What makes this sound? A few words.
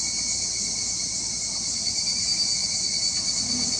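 insects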